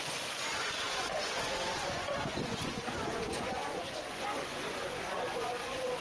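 Busy pedestrian street: passers-by talking in the background over a steady wash of outdoor noise.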